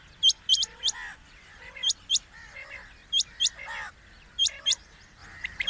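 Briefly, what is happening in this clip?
Common quail calling: quick runs of short, sharp, high calls repeating throughout. A recording of the kind played as a lure to draw quail in for hunting.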